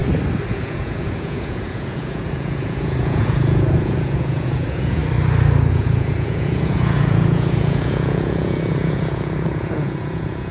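John Deere 5050D tractor's three-cylinder diesel engine running steadily, its sound swelling and easing a few times.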